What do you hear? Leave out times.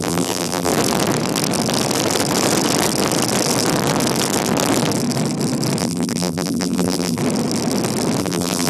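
Loud, steady wind rush buffeting the microphone of a camera riding on a bicycle at descending speed.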